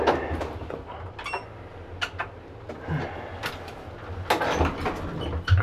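A hotel passenger elevator running, with a low steady hum that grows stronger near the end, mixed with scattered clicks and short rustling noises close to the microphone.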